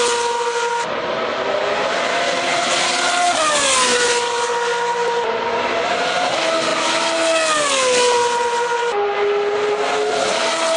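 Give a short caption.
A1GP single-seater race cars with Zytek V8 engines running at speed.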